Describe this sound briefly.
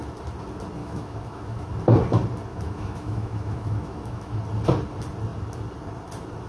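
Scattered light knocks and clatters of kitchen handling at a countertop with an electric flatbread press and metal trays.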